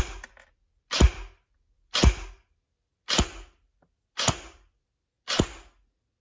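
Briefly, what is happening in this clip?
S&T ST316 G36 airsoft electric gun with its stock M100 spring firing single shots through a chronograph, each a sharp crack of the gearbox cycling. Two shots come first.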